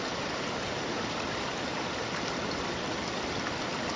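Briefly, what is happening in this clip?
Steady rush of running water, like a small stream, unchanging throughout.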